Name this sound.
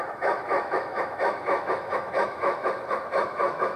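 model locomotive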